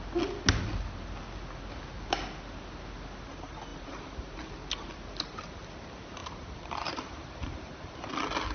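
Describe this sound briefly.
Dry, crumbly material being handled and crushed by hand, making irregular crunching and crinkling with scattered sharp clicks.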